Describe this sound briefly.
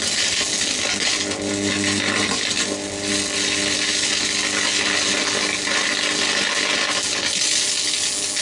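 High-voltage arcing across the bug zapper's grid, fed by microwave oven transformers: a continuous sizzling crackle over a steady transformer hum, as bits of Leylandii caught in the grid keep the arc going.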